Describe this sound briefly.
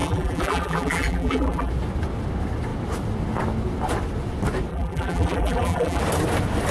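Scattered metal clanks and clinks of tools and metal pieces being handled.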